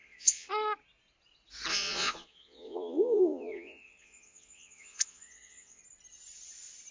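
A series of separate animal calls over faint high bird chirping: a quick rising whistle, two short calls with rich harmonics, a lower wavering call and a sharp click. A loud, high hissing buzz lasting nearly a second comes near the end.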